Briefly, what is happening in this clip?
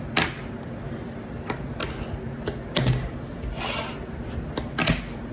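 Fingerboard clacking and tapping on a wooden tabletop: about a dozen sharp, irregularly spaced clicks.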